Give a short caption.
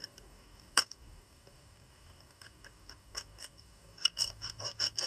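Stone flake working an animal long bone.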